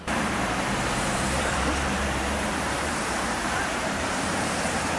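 City street traffic at a pedestrian crossing: a steady wash of road noise with the low hum of vehicle engines. It starts abruptly just after the start and cuts off shortly before the end.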